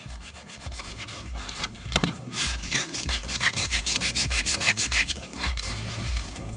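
Sandpaper on a wooden-handled hand sanding block, rubbed back and forth over painted wooden slats in quick, repeated rasping strokes. It is scuffing the old paint to prepare the wood for repainting. The strokes grow louder about two and a half seconds in.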